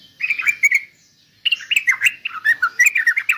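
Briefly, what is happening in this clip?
Yellow-vented bulbul singing.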